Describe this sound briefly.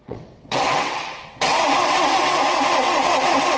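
Starter motor cranking a BMW N47 four-cylinder diesel engine.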